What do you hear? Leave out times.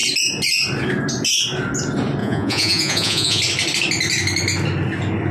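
A flock of caged lovebirds calling.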